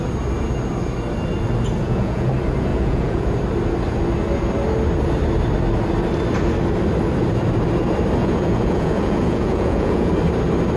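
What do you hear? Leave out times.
New York City subway trains in an underground station: a steady rumble throughout.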